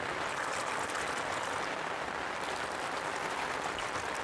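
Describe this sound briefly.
Braising sauce poured from a cast-iron Dutch oven through a plastic sieve into a bowl: a steady splashing trickle.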